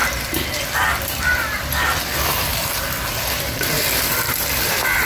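Chicken masala frying faintly in a clay pot, with a low sizzle and soft scraping as a spatula stirs in the powdered spice. Faint voices are heard in the background.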